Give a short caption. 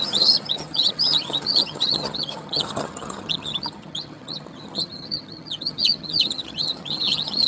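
Newly hatched chicks peeping nonstop, many short high chirps overlapping in a dense chorus.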